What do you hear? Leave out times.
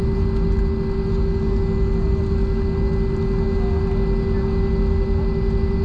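Airliner jet engine noise heard inside the passenger cabin: a steady low roar with a constant humming tone over it.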